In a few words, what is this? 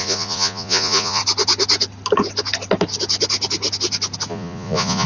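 pastel pencil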